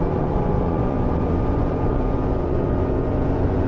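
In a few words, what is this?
go-kart engine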